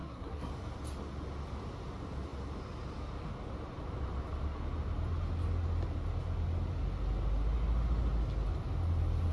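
Volvo B5TL double-decker bus's four-cylinder diesel engine running with a deep rumble, heard from inside on the upper deck. The rumble grows louder from about halfway through as the bus picks up speed.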